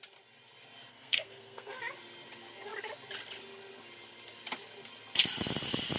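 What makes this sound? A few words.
air ratchet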